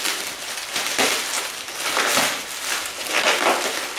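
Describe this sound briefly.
Bubble wrap being pulled apart and crumpled by hand, crinkling in a series of irregular rustles.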